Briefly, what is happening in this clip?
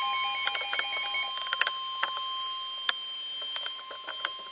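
Emergency Alert System activation on a weather radio.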